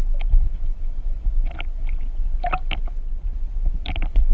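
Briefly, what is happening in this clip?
Muffled underwater sound picked up by a GoPro in its waterproof housing: a steady low rumble of moving water with scattered sharp clicks and knocks.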